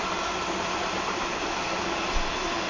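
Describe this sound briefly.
Electric suburban trains passing at speed: a steady rush of wheels on rail with a humming motor tone and a few sharp clacks.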